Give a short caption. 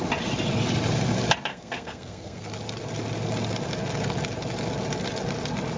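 Fried rice stir-fried in a wok: a steady sizzle with the spatula repeatedly scraping and clicking against the wok.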